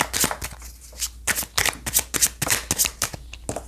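A deck of tarot cards being shuffled by hand: quick, irregular flicks and slaps of cards, with a short lull about a second in.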